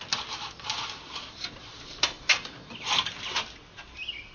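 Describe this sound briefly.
Irregular knocks and clicks as a heavy window sash is tilted and pushed into its opening.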